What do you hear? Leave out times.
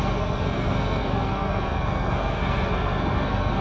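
Claas Lexion 780 TerraTrac combine harvester running steadily under load while harvesting, a constant drone of engine and threshing machinery.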